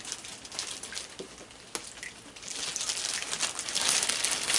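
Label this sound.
plastic bag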